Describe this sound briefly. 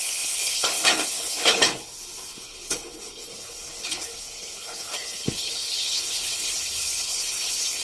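Food frying in hot oil in a pan, a steady sizzle.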